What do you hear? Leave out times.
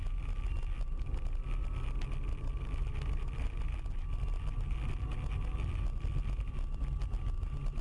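Car driving along a road: steady rumble of engine and tyre noise heard from inside the cabin, with a faint steady whine.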